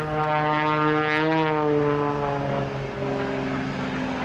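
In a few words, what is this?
propeller airplane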